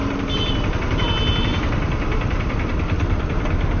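TVS Apache RR 310 single-cylinder motorcycle engine running at low speed in heavy traffic, with a steady low rumble of traffic around it. Two short high-pitched beeps, about half a second and a second and a quarter in.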